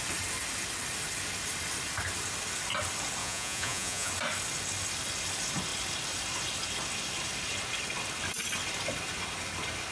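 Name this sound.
water tap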